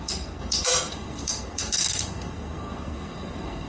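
Click-type torque wrench with a hex-key bit being fitted and turned on a bolt, tightened to 10 Nm: about five sharp metallic clicks and clinks in the first two seconds or so, the last a short rattling run, then quiet handling.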